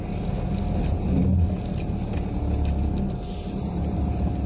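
Ram ProMaster van's engine running, heard from inside the cabin as a low steady rumble, swelling briefly about one and a half seconds in.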